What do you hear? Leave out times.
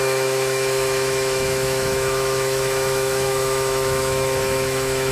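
A small racing-boat engine running at a steady speed, its buzzing note holding one pitch without revving up or down.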